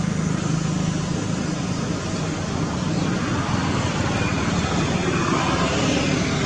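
Steady low hum of a running engine, like a motor vehicle, under even background noise.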